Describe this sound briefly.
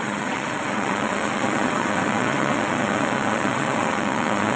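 Small petrol engine running a forage chopper at a steady speed. In three spells, leafy branches fed into the blades give a rapid run of chopping knocks.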